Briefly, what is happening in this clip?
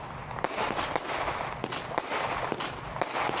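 WECO Final Showdown compound firework battery, with calibres up to 13 mm, firing shot after shot.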